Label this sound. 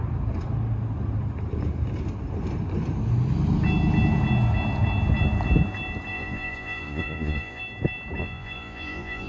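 crossing bell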